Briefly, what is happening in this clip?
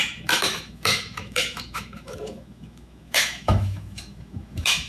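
Dry, seasoned river cane cracking as a knife is worked into the split along its length: about ten sharp snaps at irregular intervals, each dying away quickly.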